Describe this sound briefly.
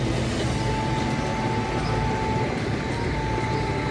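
Street noise: a steady low rumble of motor vehicles running.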